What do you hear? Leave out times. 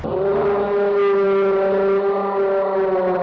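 A low rumble swells up.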